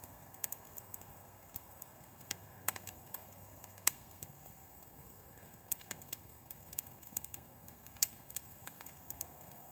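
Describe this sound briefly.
Twig-bundle campfire of damp wood crackling, with many irregular sharp pops, as it catches and the flames build.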